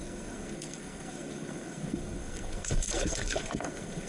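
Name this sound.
fish splash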